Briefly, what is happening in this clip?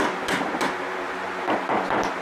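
Hammer nailing a metal joist hanger to a 2x4 floor block.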